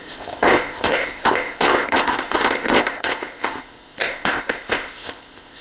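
A baby's hands slapping the plastic tray of a Fisher-Price Space Saver high chair: an irregular run of about twenty sharp slaps, starting about half a second in, thick and quick through the middle, then thinning out.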